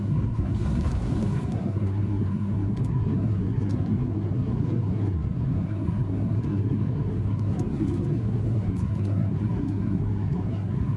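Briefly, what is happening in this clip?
Airbus A350-900 cabin noise while taxiing: the Rolls-Royce Trent XWB engines at idle give a steady low rumble with a faint steady whine.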